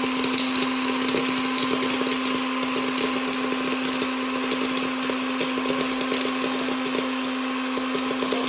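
Electric hot-air popcorn maker running: a steady motor and fan hum with rushing air, over frequent small irregular pops and ticks of corn popping and being blown about in the chamber.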